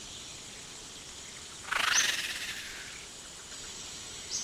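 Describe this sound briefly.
Outdoor nature ambience.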